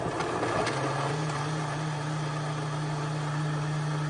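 Countertop blender running, churning soaked bread pieces with eggs and milk into a flan mixture. Its motor hum steps up slightly in pitch about a second in, then holds steady.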